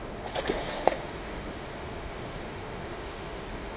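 Hooked largemouth bass splashing at the water's surface beside a kayak, a few short splashes within the first second or so, then only faint water sounds.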